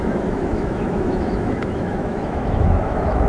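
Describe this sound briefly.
Distant freight train running steadily, heard as a low rumble, with faint bird chirps.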